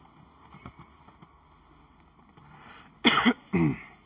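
A person coughing twice in quick succession, loud and short, about three seconds in, after a few faint clicks and rustles.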